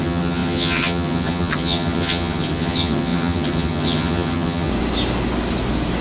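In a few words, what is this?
cricket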